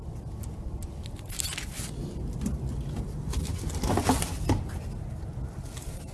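Raccoon scrabbling inside a plastic street trash bin: scattered scrapes and clicks over a low steady rumble, with two louder scrapes a little past the middle.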